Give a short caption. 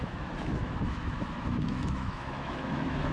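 Street traffic: car engines running and tyres passing along the road.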